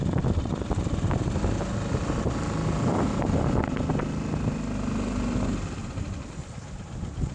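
Small outboard motor running on a metal boat, with wind buffeting the microphone and short knocks throughout. The motor's hum eases off about five seconds in.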